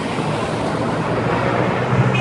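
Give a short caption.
A motor vehicle's engine on the street drawing closer.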